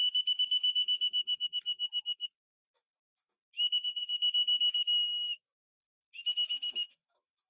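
A whistle blown in three trilling blasts, two long and one short, on one steady high pitch: the fancier's call for his racing pigeons to come down into the loft.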